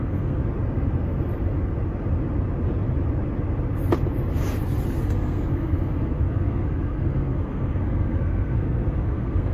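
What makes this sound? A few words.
car interior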